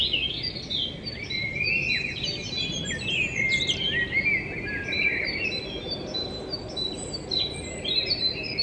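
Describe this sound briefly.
A dense chorus of many small birds chirping and singing at once, their calls overlapping without pause, over a steady low background noise.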